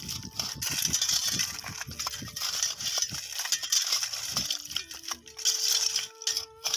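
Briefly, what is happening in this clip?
Metal shovel blades scraping and clinking into stony gravel as several people dig at once, with irregular crunching strikes against stones.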